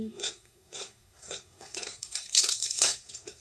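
Close-miked chewing of chicken feet adobo, with wet crunching and smacking mouth sounds about twice a second, loudest between two and three seconds in.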